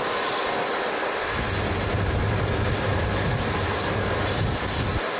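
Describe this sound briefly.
Steam locomotive Taw Valley, a Bulleid West Country class Pacific.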